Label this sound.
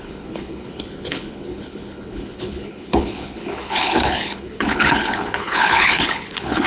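spoon stirring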